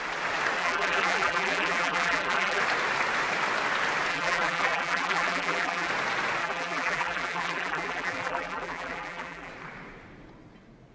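Concert audience applauding, steady and dense, then dying away about nine and a half seconds in.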